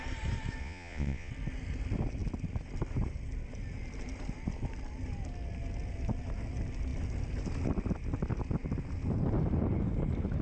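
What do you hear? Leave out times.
Wind buffeting the microphone over the rattle and knocks of a mountain bike riding fast downhill on a rough dirt trail.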